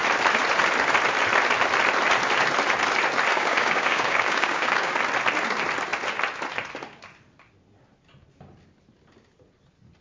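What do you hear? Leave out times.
Audience applauding.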